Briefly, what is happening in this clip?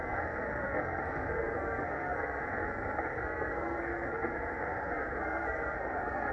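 Shortwave static on 4625 kHz from a Tecsun S-2200x receiver's speaker: a steady hiss filling a narrow band, with the UVB-76 'Buzzer' station faintly buried in the noise floor.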